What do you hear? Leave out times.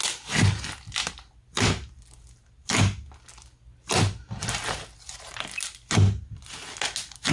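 Crunchy slime being kneaded and squeezed by hand, crackling densely.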